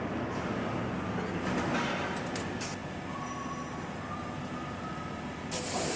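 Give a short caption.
Amada LC 2415 Alpha II 1.5 kW laser cutting machine running with a steady machine hum.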